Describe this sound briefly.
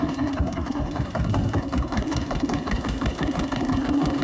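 Tractor's diesel engine running with a rapid, even thudding, its pitch rising and falling as it works under load, dragging soil with a rear scraper blade into a trolley.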